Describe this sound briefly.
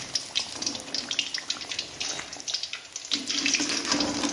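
Fish pieces in a gram-flour (besan) masala batter sizzling and crackling in hot oil in a frying pan.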